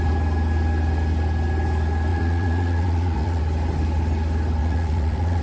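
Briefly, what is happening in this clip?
Open tour boat's engine running steadily: a deep, even drone with a thin steady whine above it.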